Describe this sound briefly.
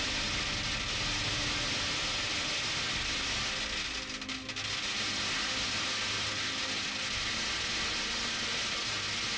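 Metal BBs pouring onto the side of a tin can in a continuous torrent.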